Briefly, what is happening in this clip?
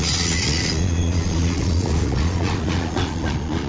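Double-stack intermodal freight train's well cars rolling past on the rails, a steady low rumble with wheel clicks as the last car goes by; the sound fades as the train moves away.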